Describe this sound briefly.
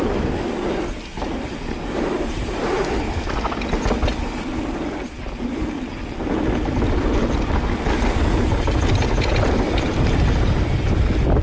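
Mountain bike descending a dirt trail: a constant low rumble of wind buffeting the microphone over tyre noise on the dirt, with scattered knocks and rattles from the bike over bumps.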